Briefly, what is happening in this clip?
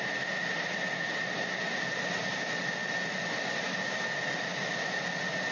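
An F-16 Fighting Falcon's jet engine running at idle with a steady high whine over a rushing roar.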